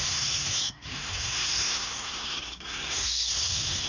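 Steel knife bevel of a Mora Bushcraft Forest scraped in full-length strokes across a coarse 240-grit Sigma Power Select II ceramic whetstone: a loud gritty hiss in long strokes of one to two seconds each, with short breaks between.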